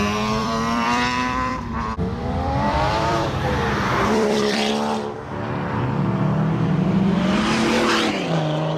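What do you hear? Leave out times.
Cars accelerating past one after another, their engines revving up through the gears. Each climbs in pitch and drops back at the shift, giving a series of loud passes.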